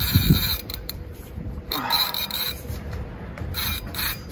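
Spinning fishing reel under heavy load: a few short rasping bursts from the reel as a big fish, taken for a bull shark, pulls and shakes on the line against a nearly locked drag.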